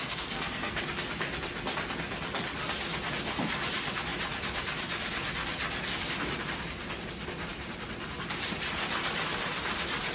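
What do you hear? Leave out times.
Hands scrubbing a thick shampoo lather into hair and scalp, a steady wet rubbing and squishing. It gets louder in two stretches.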